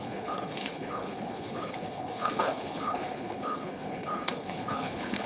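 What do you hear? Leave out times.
Operating-room patient monitor giving a short high pulse beep at an even, quick pace, tracking the anaesthetised dog's heartbeat.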